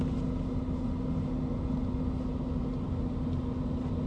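Steady hum of a stationary car, idling with its air conditioning running, heard from inside the closed cabin: an even low rumble with one constant droning tone that does not change.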